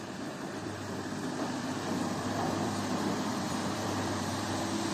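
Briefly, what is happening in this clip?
Snow plough truck driving past close by, its front blade pushing slush along the wet road with a steady rushing hiss.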